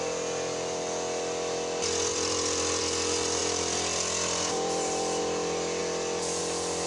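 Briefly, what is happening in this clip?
Small air compressor's motor running steadily while a paint spray gun on its hose hisses, the spray starting and stopping several times as the trigger is worked.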